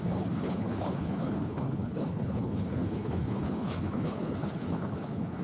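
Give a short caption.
Freight train of sliding-wall covered wagons rolling past close by, wheels clattering steadily over the rails.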